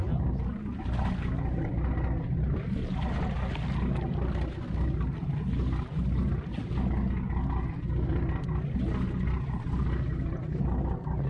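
Loud, steady low rumble of wind buffeting the microphone over a charter fishing boat's engine.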